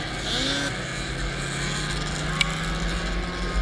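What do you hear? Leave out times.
Snowmobile engine running steadily under the rider, heard from the sled's own hood with noise from the ride.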